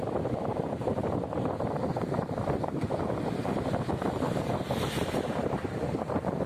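Wind buffeting the microphone with a steady rumble underneath, with a brief hiss about four and a half seconds in.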